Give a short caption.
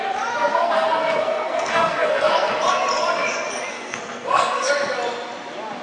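A basketball bouncing on a hardwood gym floor during play, with voices shouting across the court and echoing in a large gym.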